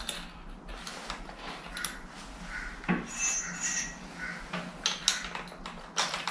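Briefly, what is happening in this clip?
Scattered small metallic clicks and rattles of a tile drill bit being fitted into a corded drill's keyed chuck and the chuck key being turned to tighten it.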